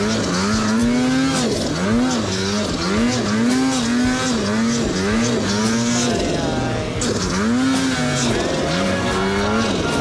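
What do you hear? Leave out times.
Mountain snowmobile engine revving up and easing off over and over under load in deep powder.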